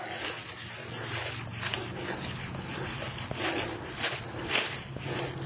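Rubbing and scraping moss and dirt off the face of an old gravestone by hand, in quick repeated strokes about two a second.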